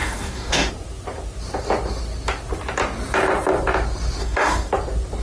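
The plastic control panel of an Ariston Velis Evo electric water heater being pressed around its edge to seat it in its clamps: a few separate plastic clicks and knocks, a small cluster about three seconds in and the sharpest about a second later.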